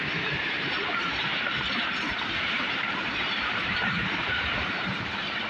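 Pakistan Railways passenger coaches passing at high speed close by: a loud, steady rush of steel wheels on rails, with scattered knocks. It starts to fade near the end as the last coaches go by.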